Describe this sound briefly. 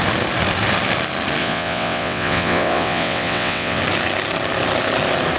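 Several demolition-derby pickup truck engines running and revving together, their pitches rising and falling over one another.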